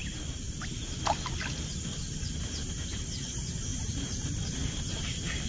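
Steady high-pitched drone of insects, several unbroken tones at once, over a low steady rumble, with a single sharp click about a second in.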